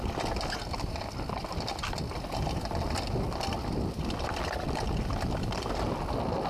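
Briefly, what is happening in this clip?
Mountain bike descending a rough dirt trail at speed: steady wind and trail rumble on the camera mic, with frequent clicks, knocks and rattles from the bike over bumps.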